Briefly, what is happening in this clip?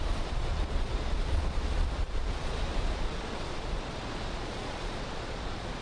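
Steady rush of a flood-swollen river's white-water rapids.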